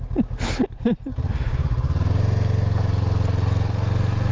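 Motorcycle engine growing louder about one and a half seconds in as the bike pulls away, then running steadily under way with wind rush on a bike-mounted microphone. A voice trails off at the start.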